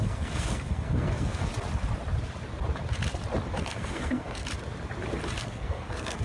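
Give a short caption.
Wind noise on the microphone over a small boat on choppy sea, with water slapping irregularly against the hull.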